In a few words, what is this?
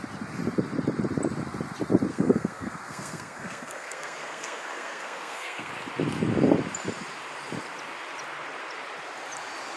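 rustling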